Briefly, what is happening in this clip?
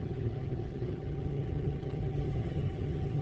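Lille VAL rubber-tyred automated metro train pulling away from a station.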